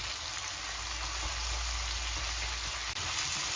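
Noodles, shrimp and green beans sizzling in a hot wok with dark soy sauce as they are stir-fried with chopsticks; the sizzle gets a little louder about three seconds in.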